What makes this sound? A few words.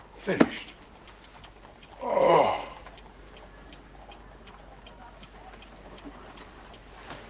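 horse hooves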